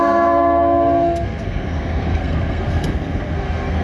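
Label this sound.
diesel locomotive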